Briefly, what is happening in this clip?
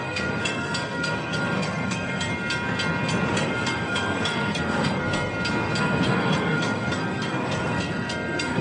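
Side-dump ballast gondola cars rolling past: steel wheels rumbling and knocking over the rails, with steady high-pitched ringing tones above the rumble.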